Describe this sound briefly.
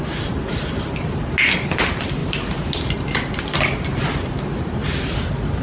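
Felt-tip Sharpie markers drawing on flip-chart paper: faint hissing, scratchy strokes.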